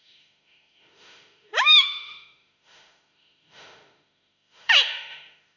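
Caged rose-ringed parakeet giving two loud, sharp calls about three seconds apart, each sweeping quickly upward in pitch. Softer, faint chatter comes between the calls.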